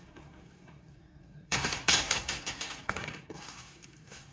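Kitchen clatter starting about two seconds in: a ceramic plate set down by the stove and a metal spatula scraping and knocking in a frying pan, tailing off into a few light clicks.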